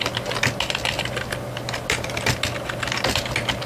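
Typing on a computer keyboard: a quick, irregular run of keystroke clicks as a line of code is edited.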